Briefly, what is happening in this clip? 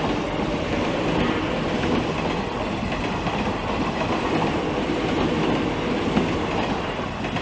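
A train passing close by.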